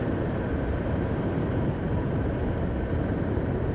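Riding noise from a Royal Enfield Classic 350 at a steady cruise: the single-cylinder engine running under heavy wind rumble on the microphone. It is loud and steady throughout.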